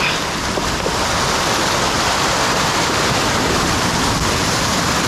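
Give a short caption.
Rough sea surf: waves breaking and washing in continuously, a loud steady rush of water.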